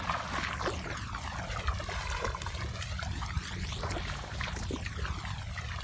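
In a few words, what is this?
wading water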